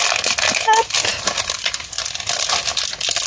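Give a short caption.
Clear plastic packaging of metal cutting dies crinkling and rustling as it is handled and opened.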